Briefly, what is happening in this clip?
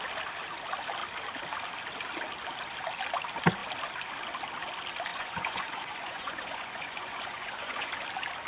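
Steady rippling of a shallow river running over rocks.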